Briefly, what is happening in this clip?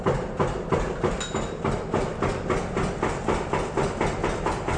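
Old Allgaier diesel tractor engine starting after a short glow-plug preheat.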